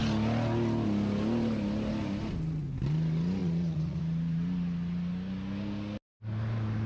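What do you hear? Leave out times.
Off-road 4x4 engine revving, its pitch rising and falling with the throttle.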